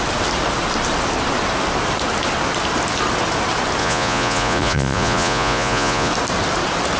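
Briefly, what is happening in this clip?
Steady rain falling on a wet surface, with scattered small drop ticks.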